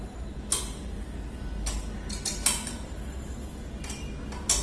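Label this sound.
metal parts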